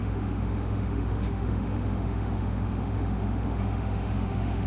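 A steady, unchanging low hum, like a machine running or distant traffic, with no rise or fall.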